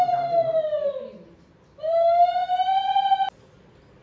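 Conch shell (shankha) blown in two long, steady notes: the first sags in pitch and fades out as the breath runs out, and after a short pause the second rises into a steady note and cuts off sharply. This is the conch sounded during the Bengali Bhai Phota ritual.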